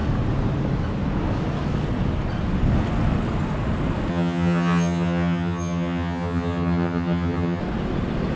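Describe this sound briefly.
Road traffic on a town street heard from a moving bicycle: a steady rumble of vehicle engines and tyres.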